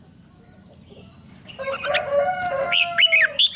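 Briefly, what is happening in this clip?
Red-whiskered bulbul singing.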